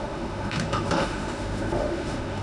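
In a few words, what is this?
kitchenware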